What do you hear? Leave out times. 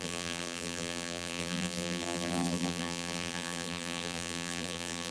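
Water running from a kitchen faucet into a galvanized metal bucket sitting in a stainless steel sink, as a steady splashing hiss.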